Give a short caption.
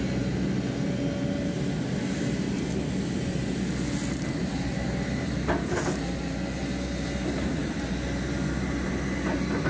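JCB tracked hydraulic excavator's diesel engine running steadily while it digs a trench.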